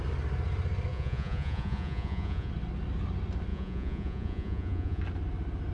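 An engine running steadily, a continuous low rumble.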